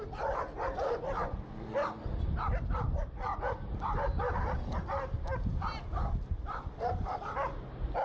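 Dogs barking rapidly and repeatedly, several barks a second, at a brown bear close by.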